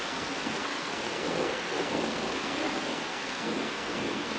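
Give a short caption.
Heavy rain pouring onto a river, a steady hiss.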